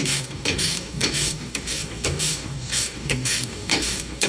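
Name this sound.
ratchet wrench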